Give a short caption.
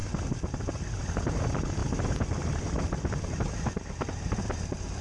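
Motorcycle riding at road speed: a steady low engine and road drone, with gusty wind noise on the microphone.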